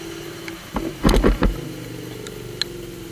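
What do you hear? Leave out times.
Adventure motorcycle's engine running steadily at low level.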